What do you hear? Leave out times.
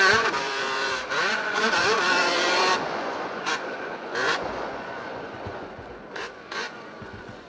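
65cc two-stroke motocross bike engine revving up and down with the throttle, heard from on board with bursts of wind noise on the microphone.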